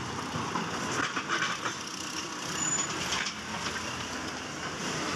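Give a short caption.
Hyundai excavator's diesel engine running steadily, with scattered knocks and clatter over it.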